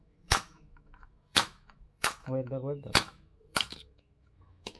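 Sharp metallic clicks, about one a second, as pliers grip and slip on the steel can of a motorcycle radiator fan's small DC motor while it is being prised apart.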